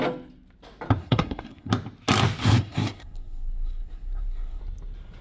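DeWalt cordless driver run in several short bursts, loosening the bolts of the transmission's rear support mount. The loudest burst comes about halfway through, followed by a low steady hum.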